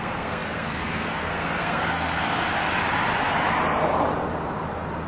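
A car passing on the road: a rushing tyre-and-engine noise that swells to a peak about three and a half seconds in and then fades.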